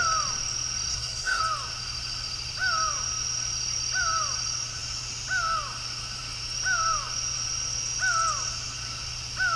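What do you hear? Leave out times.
Laughing falcon calling.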